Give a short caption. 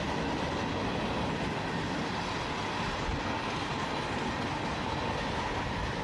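Freight train cars, covered hoppers and tank cars, rolling past: the steady noise of steel wheels on the rails.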